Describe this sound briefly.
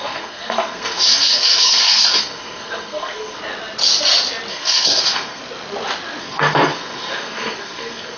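Handling noise: several short bursts of rubbing or scraping.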